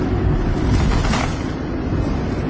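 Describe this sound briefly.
Car driving at road speed, heard from inside the cabin: a steady rumble of engine and tyres on the road.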